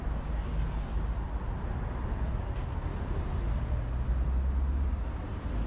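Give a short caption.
Wind rumbling on a bicycle-mounted camera's microphone during a ride along city streets, with road traffic and passing cars.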